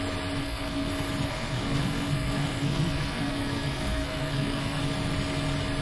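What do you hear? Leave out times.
Steady, even hiss with a constant low hum, unchanging throughout and with no distinct clicks or knocks.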